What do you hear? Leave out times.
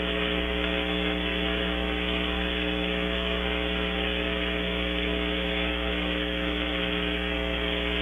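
Steady electrical mains hum with a hiss over it from a wildlife nest camera's audio feed, unchanging throughout, with two faint brief ticks late on.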